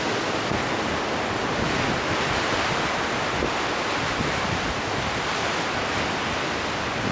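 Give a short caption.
Rough ocean surf.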